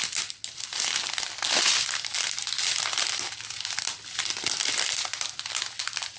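Small clear zip-lock plastic bags of diamond-painting drills crinkling irregularly as they are handled and turned over, loudest about one and a half seconds in.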